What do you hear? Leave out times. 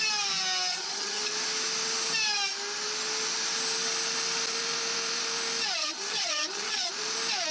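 Router in a router table running steadily.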